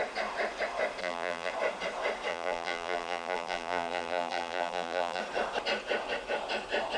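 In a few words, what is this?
model steam locomotive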